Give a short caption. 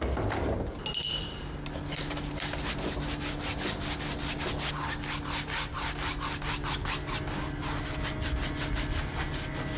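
A paintbrush scrubbing across a canvas in rapid, scratchy strokes, over a low steady hum.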